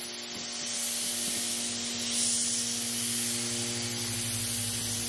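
Steady industrial machinery hum from a plastics factory, a few fixed low tones under a constant hiss.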